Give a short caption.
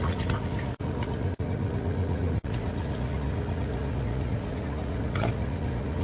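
A fishing boat's engine running steadily with a low, even hum.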